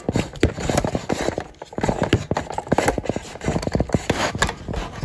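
Hex wrench turning the reset screw of a Fire-Lite BG-10 manual pull station: a run of irregular small clicks and scrapes as the screw is worked back in.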